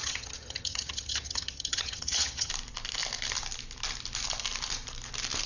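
Thin plastic wrap crinkling and crackling as it is peeled off a stack of trading cards by hand, a continuous run of small crackles.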